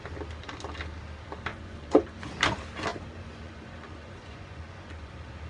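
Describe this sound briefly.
Gloved hands crumbling and squeezing a crumbly, chalky green powder that has not yet fully dried in a bucket: irregular soft crunches and taps.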